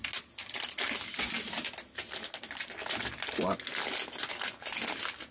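Clear plastic wrapping crinkling and crackling in irregular bursts as a hand grips and handles a wrapped telescopic carbon-fibre fishing rod.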